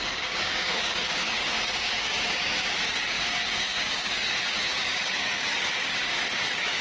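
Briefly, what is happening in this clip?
Band sawmill running steadily, a continuous whirring hiss with no breaks.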